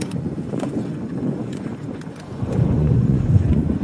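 Wind on the camera's microphone, an uneven low rush that rises and falls, with a few faint clicks.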